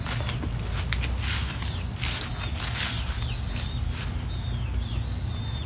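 A steady high insect drone, like crickets in summer vegetation, with footsteps and rustling from walking. From about one and a half seconds in, a bird gives a string of short, repeated chirps.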